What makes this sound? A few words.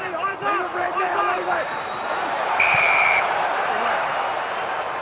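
siren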